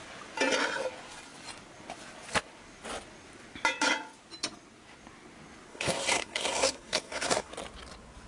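Metal kitchen utensils scraping and clinking against a plate and flatbreads: a metal spatula stacking qutab flatbreads, then a fork spreading butter over them. Short scrapes come in clusters about half a second in, midway, and most busily near the end, with one sharp click.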